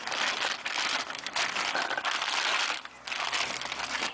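Clear plastic packaging crinkling in irregular crackles as the new outer tie rod end is taken out of its bag; the crinkling dies down about three seconds in.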